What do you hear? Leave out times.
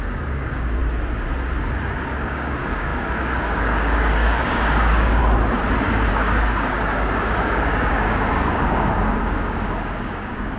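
Road traffic on a town street.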